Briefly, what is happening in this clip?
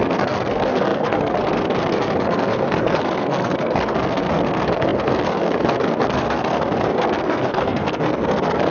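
Steady rush of wind and road noise from a moving vehicle, recorded on board, with no distinct engine note.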